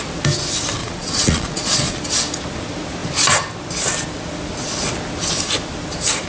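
Silicone spatula scraping thick cake batter down the sides of a stainless steel stand-mixer bowl: a run of short, quick scraping strokes with a few light knocks.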